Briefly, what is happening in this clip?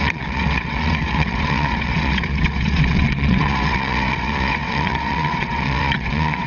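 Desert race truck running at speed on a gravel road, heard from an onboard camera: steady, loud engine and drivetrain noise over a heavy rumble of tyres on gravel.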